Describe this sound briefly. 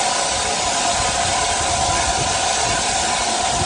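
Rebuilt Bulleid Merchant Navy Pacific 35018 'British India Line' standing with steam up, hissing steadily as steam escapes around its front end.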